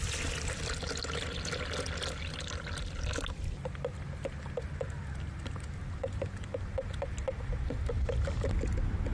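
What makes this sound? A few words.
pouring liquid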